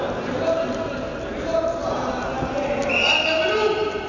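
Wrestling-bout ambience in a large hall: voices calling out from around the mat over dull thuds of the wrestlers' feet and bodies on the mat. A sharper, higher call or squeak stands out near the end.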